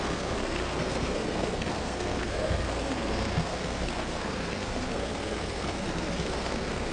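Steady, even rush of water in an indoor diving pool hall, such as the pool's surface sprays running, with no distinct splash or other event.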